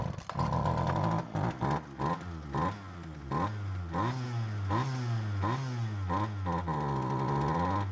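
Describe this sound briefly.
Two-stroke Poulan chainsaw engine, running without bar or chain.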